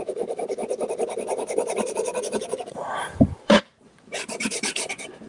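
Pastel stick scratching across a toned drawing board in quick, dense strokes for about three seconds. A single sharp tap comes about three and a half seconds in, followed by another short run of strokes.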